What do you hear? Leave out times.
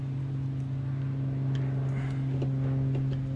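A steady low mechanical hum with overtones.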